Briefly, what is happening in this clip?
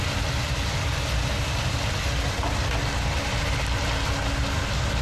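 Food sizzling in a wok over a steady low rumble.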